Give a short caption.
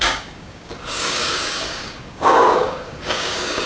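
A man breathing hard through the burning pain of a superhot chilli.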